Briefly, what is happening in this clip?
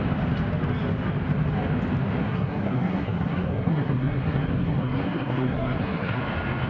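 Airbus A321 jet engines spooling up to takeoff thrust.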